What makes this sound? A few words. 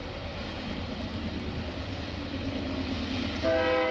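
train horn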